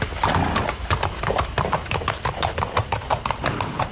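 Carriage horses' hooves clopping on cobblestones, a quick, uneven run of several hoofbeats a second.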